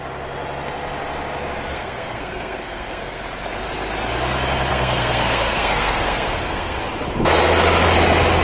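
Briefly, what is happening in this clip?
Jeep Grand Cherokee four-wheel drive driving slowly on a dirt track, its engine and tyres growing louder as it nears.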